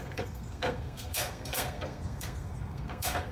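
Wire dog crate's metal door and latch clinking and rattling as they are handled, a handful of sharp clicks spread over a few seconds.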